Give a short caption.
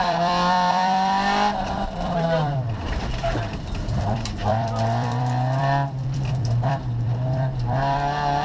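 Honda Civic rally car's four-cylinder engine, heard from inside the cabin, revving hard at speed.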